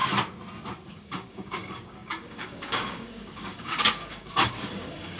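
Hands twisting and handling stranded copper wires being spliced together: irregular light rustles and small clicks.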